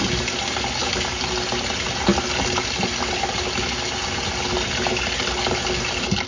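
Kitchen faucet running into a stainless steel sink, water splashing steadily over a sponge and hands. Near the end the tap is turned down to a thin trickle and the splashing drops away sharply, leaving a few light knocks.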